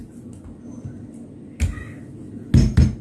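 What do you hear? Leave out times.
Metal meat tenderizer mallet pounding a beef steak on a wooden cutting board.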